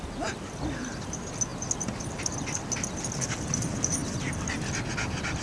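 Shiba Inu panting quickly, with a few short whimpers.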